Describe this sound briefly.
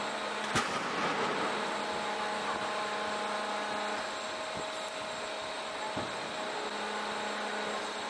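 Heavy hydraulic forging hammer striking a red-hot steel disc in its die, over a steady machinery hum.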